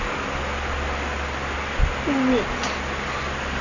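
Steady room background noise with a low hum. A single soft knock comes about two seconds in, followed by a brief gliding tone that dips and rises.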